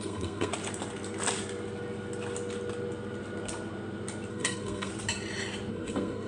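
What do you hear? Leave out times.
A metal spoon scraping and clinking against a plate and an aluminium-foil packet as shrimp curry is scooped out, with some crinkling of the foil. The knocks come at scattered moments.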